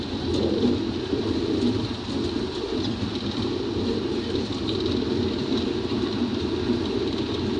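Steady engine and road drone inside the cab of a moving large vehicle, a low even rumble with no breaks.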